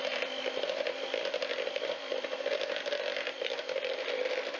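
Electric hand mixer running steadily, its beaters churning through a thick poppy-seed filling.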